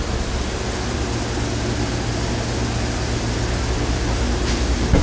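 A steady low hum over a constant hiss, with one sharp knock about four and a half seconds in and a lighter knock just after.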